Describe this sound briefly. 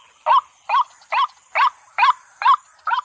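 White-breasted waterhen calling its repetitive 'ruak' call.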